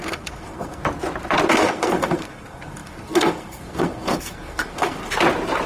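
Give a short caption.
Plastic housing of a Midea/Carrier portable air conditioner clicking and knocking as its top cover and panel are handled and pulled apart by hand.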